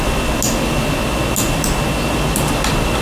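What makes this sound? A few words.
computer keyboard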